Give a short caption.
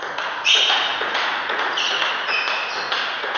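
Table tennis ball clicking back and forth between bats and table in several short rallies, each a quick train of sharp ticks, with quieter pauses between points.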